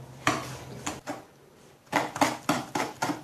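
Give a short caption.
Metal spoon scraping and knocking against a plastic bowl while stirring tahini and sugar into a thick paste. There are a few scattered strokes.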